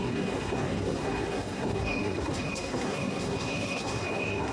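HIGH SEA HSDP-400 automatic bag-on-roll making machine running, with a steady mechanical hum and clatter. About two seconds in, a row of five short high beeps sounds, evenly spaced.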